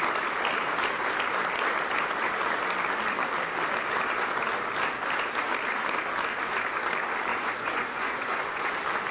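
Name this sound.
applause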